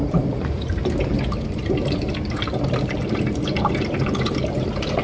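Water running from a bottled-water cooler's tap into a plastic coffee-machine water tank: a steady trickle with many small drips and splashes.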